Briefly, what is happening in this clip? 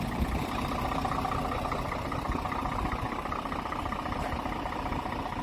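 Scania R truck's diesel engine idling steadily, with a couple of brief handling knocks.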